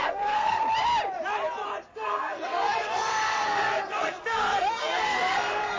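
A crowd of young men shouting and cheering together, many voices overlapping, with one brief lull a little over one and a half seconds in.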